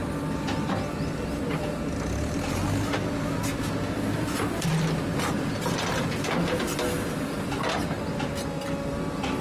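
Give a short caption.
A JCB 3DX backhoe loader's diesel engine runs steadily under a hydraulic whine that shifts slightly in pitch while the backhoe bucket digs into a heap of soil.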